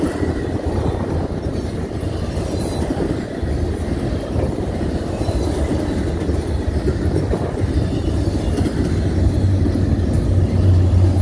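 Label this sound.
freight train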